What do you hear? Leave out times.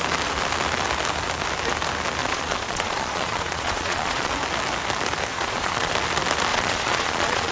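Steady rain falling, a continuous even hiss.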